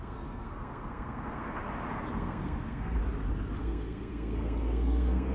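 Motor traffic in a city street: a car passes with a swell of tyre noise that peaks about one and a half seconds in and fades, then another vehicle's engine drones with a rising pitch near the end.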